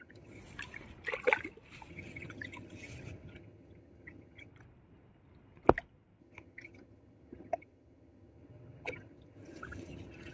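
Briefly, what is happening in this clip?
Wet pond mud and water squelching and sloshing in irregular bursts as hands work through it, with a few sharp clicks.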